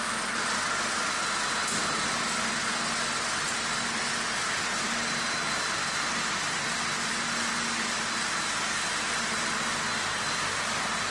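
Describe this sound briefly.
Fully automatic macaroni production line running: loud, steady machine noise with a steady hum through it.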